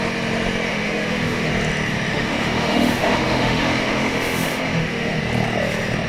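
Honda CRF300L trail bikes' single-cylinder engines running at low revs on a stony track, one close by and a second riding up toward it, at a steady level.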